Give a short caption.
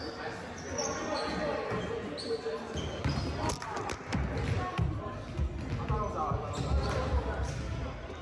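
Volleyball rally in a large, echoing gym: a ball is hit and thuds on the floor again and again, with sharp knocks scattered through the sound.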